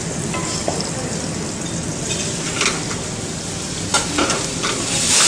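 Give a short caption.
Seafood frying in a small pan over a gas burner, with sharp clinks of utensils against pan and plate over a steady low hum.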